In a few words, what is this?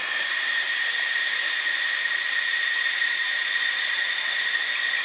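steam locomotive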